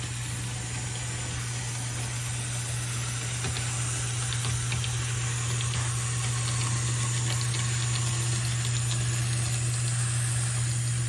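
Steady low electrical-sounding hum under an even hiss, with a few faint light ticks scattered through the middle.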